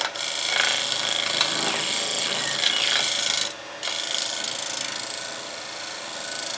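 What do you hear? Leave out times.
A turning gouge cutting golden cypress (Cupressus macrocarpa) spinning on a wood lathe: a continuous scraping hiss of the tool shaving the wood.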